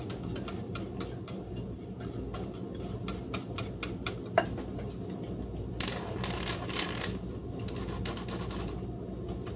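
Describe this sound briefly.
Hand-crank flour sifter being turned, its wire agitator rasping flour through the mesh in a faint, rapid run of clicks.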